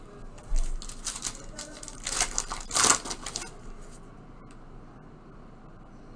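Foil wrapper of a Panini basketball trading-card pack being torn open and crinkled in the hands, with a run of rustling tears loudest around two and a half seconds in. After that the handling goes quieter, with a couple of faint clicks.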